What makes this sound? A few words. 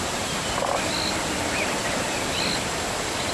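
bird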